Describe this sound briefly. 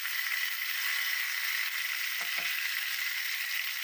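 Freshly washed curry leaves, coriander and mint frying with slit green chillies in hot coconut oil and ghee, sizzling steadily.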